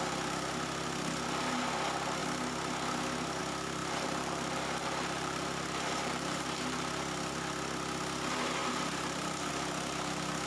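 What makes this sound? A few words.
grass chopper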